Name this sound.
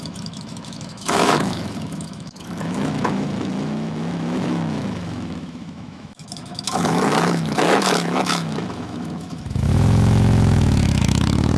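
motorcycle exhaust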